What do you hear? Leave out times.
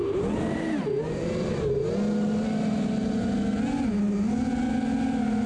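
FPV quadcopter's brushless motors and propellers whining, the pitch rising and falling several times with the throttle.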